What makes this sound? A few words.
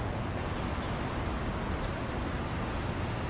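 urban ambience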